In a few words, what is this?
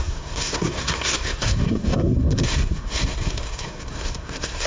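hand saw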